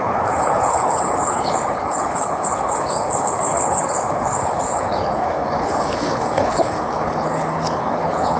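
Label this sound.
bird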